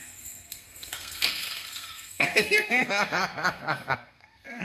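A burst of laughter about halfway through: a quick run of short laughs, each rising and falling in pitch, after some light clinking.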